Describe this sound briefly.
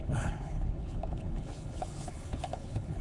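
Pickup truck engine and road rumble heard from inside the cab at low speed, with scattered light clicks and rubbing.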